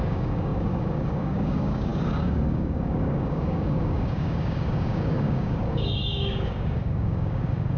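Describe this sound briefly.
Motorcycle engine running at steady cruising speed, with wind and road noise. A short vehicle horn beep sounds late on.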